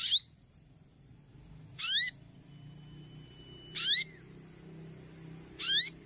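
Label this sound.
sunbird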